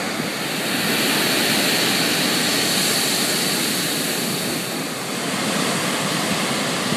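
Surf breaking on a sandy beach: a steady roar of waves that swells for a few seconds and eases a little about four and a half seconds in.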